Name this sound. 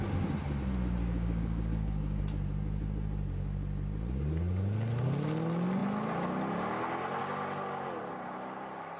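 car exhaust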